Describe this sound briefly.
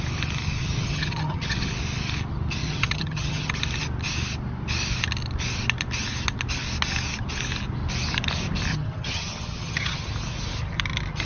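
Aerosol spray paint cans hissing in repeated bursts with many brief gaps, over a steady low hum.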